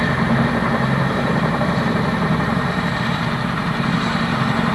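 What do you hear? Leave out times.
RAF Chinook tandem-rotor helicopter flying low overhead.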